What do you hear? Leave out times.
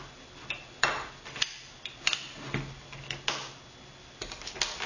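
Wooden burr puzzle pieces clacking and knocking against each other and the tabletop as they are set down and slid into place.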